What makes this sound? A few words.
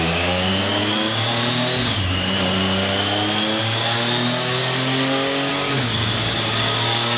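motorcycle engine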